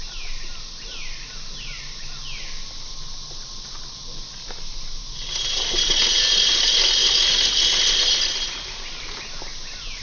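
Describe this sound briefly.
Steady insect chorus with repeated bird chirps and short trills.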